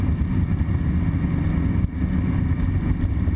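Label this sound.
car engine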